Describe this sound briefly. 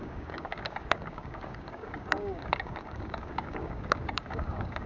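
Rain falling on and around a canoe on open water: a steady patter with many sharp, close raindrop taps.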